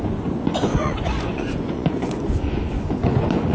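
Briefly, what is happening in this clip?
Fireworks going off: a scattered series of sharp bangs and cracks.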